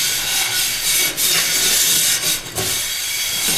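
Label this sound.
scraping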